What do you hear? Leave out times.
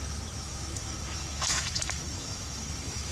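Steady, high, slightly pulsing insect chirring from the surrounding grass and trees, with scattered light clicks and knocks from a metal tray and the fish being handled.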